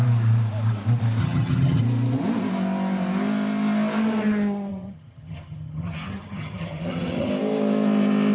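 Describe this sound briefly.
Rally cars, a Volvo 240 among them, driven hard on a gravel stage in several passes one after another.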